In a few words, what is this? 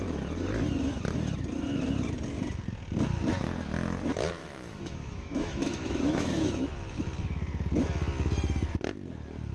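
dirt bike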